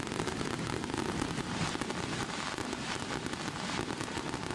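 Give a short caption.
Aerial fireworks display going off continuously: a dense crackle of many small pops over a low, steady rumble of bursts.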